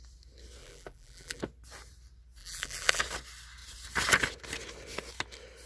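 Paper pages of an instruction manual rustling as they are turned by hand, loudest in two bursts about three and four seconds in.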